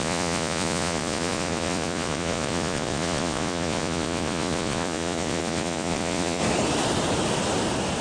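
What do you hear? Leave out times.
Rushing water of the partly frozen Chaudière River falls pouring through openings in the ice.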